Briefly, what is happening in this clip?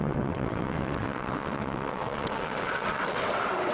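A Siemens Velaro RUS "Sapsan" high-speed electric train passing close at speed.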